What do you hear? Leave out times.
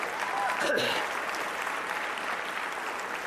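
Audience applauding and cheering in a hall.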